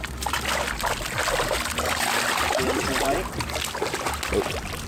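Hooked snook thrashing at the water's surface: a quick run of splashes, loudest about halfway through.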